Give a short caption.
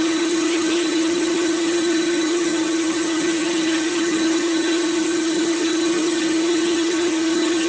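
An electric motor running at a constant speed: a steady high hum over an airy rush.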